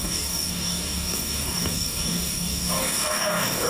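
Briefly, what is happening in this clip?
Hungry cat meowing.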